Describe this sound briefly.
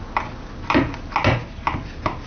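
A large kitchen knife cutting through a chilled cheesecake and its cookie crust.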